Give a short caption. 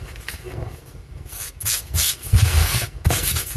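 Paper handling.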